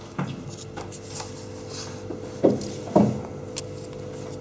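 Handling noise from a camera being moved about and set down, with rustling, light clicks and two dull knocks about two and a half and three seconds in. A faint steady hum runs underneath.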